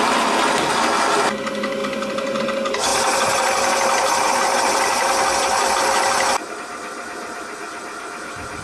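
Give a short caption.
Myford Super 7 lathe running under power with a steady mechanical whirr and gear whine, its drive engaged to the leadscrew through the quick change gearbox.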